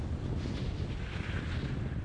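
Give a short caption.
Wind rumbling over the camera microphone while riding fast down a groomed ski run. The hiss of edges scraping the snow comes and goes in several spells.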